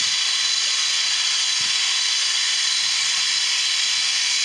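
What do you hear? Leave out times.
LMS Black Five steam locomotive 44932 blowing a loud, steady hiss of steam from its open cylinder drain cocks.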